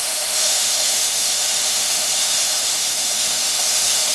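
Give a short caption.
Air compressor motor running with a steady hum.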